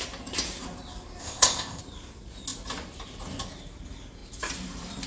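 Sharp clicks and knocks from a metal cage being handled while young civets are caught, three of them, the loudest about one and a half seconds in, over a low steady background rumble.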